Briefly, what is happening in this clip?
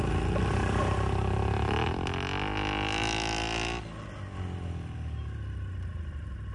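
ATV engine running hard under load as the quad's wheels churn through deep snow.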